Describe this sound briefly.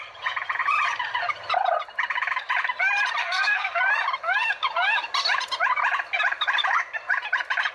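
A recorded bird-lure track of many overlapping bird calls, played loudly through horn loudspeakers driven by amplifiers. It is a dense, continuous chorus of quick, repeated chirping calls.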